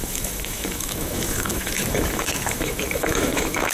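Close-miked biting into and chewing a slice of Napoleon cake, with crisp, brittle pastry layers and cream. Small crackles and wet mouth clicks come throughout, with a few sharper clicks near the end.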